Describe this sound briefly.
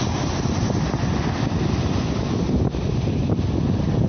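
Wind buffeting the microphone in a steady low rumble, over the wash of small choppy waves on the shore.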